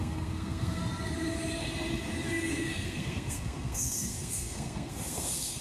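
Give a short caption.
Southern Class 455 electric multiple unit pulling away, its traction motors whining in several tones that climb in pitch as it accelerates, over a heavy rumble of wheels on the rails.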